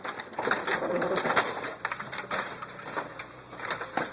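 Scrap car's engine being wrenched out of its bay by a loader's hydraulic grapple: a dense run of metal cracking, snapping and tearing as mounts, wires and hoses give way, over the steady low running of the loader's engine.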